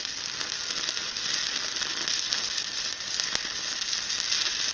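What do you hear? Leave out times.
Stick-welding arc from a 7018 electrode on a Miller Maxstar 150 DC inverter, crackling and sizzling steadily as a bead is run.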